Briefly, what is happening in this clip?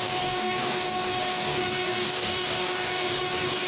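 MultiCam 3000 series CNC router cutting aluminum sheet with a vinyl overlay at a 120 inches-per-minute feed: a steady spindle whine over a constant rushing of air.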